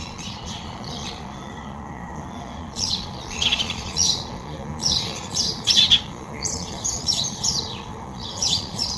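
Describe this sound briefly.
Small birds chirping in a dawn chorus, many short high chirps following one another without pause.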